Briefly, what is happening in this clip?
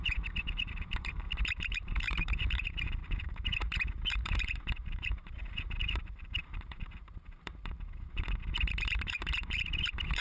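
Constant rattling and knocking of a camera on a cyclocross bike jolting over bumpy grass and dirt, with wind rushing past.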